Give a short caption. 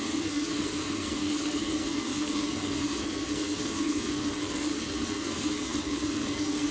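Bathroom sink tap running steadily.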